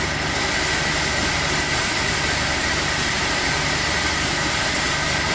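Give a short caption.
A large band sawmill running steadily, its blade cutting a log being fed past it on the carriage, over a constant machine drone.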